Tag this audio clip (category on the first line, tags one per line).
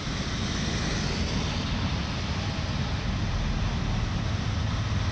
Soundscapes > Urban
Car
passing
studded
tires